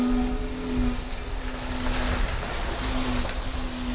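A Jeep Wrangler JK's engine running as it drives in at low speed, with a steady droning tone that drops out briefly past the middle and then returns. Heavy low rumble of wind on the microphone.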